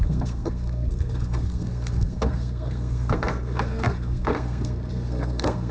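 Steady low hum from the fishing boat, with scattered clicks and knocks as a freshly caught fish is unhooked by hand.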